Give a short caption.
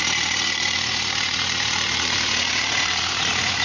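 Swaraj 735 tractor's three-cylinder diesel engine running steadily under load while its rotavator churns a flooded paddy field, with a steady high whine above the engine note. The sound grows gradually louder as the tractor draws nearer.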